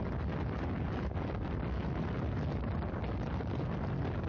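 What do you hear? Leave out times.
Loud, steady wind buffeting the microphone of a camera carried on a moving bike, an even rumbling rush heaviest in the low end.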